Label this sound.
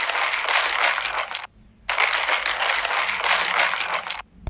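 shaken bottle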